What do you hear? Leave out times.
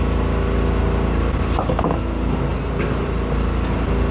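A steady motor hum with several level tones, broken by a few short knocks.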